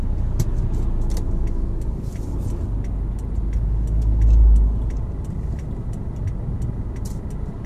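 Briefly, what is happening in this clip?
Vehicle driving, heard from on board: a steady low engine and road rumble that swells several times, with scattered light rattles and clicks.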